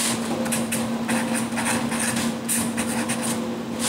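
A pen scratching on paper in short, faint strokes as figures are written out by hand.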